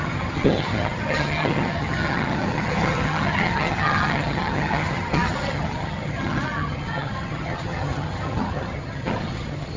Zhongzheng Rd., Xizhi Dist., New Taipei City - Traditional markets